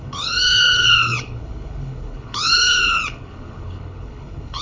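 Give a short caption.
A cat meowing over and over. It opens with two longer, wavering meows.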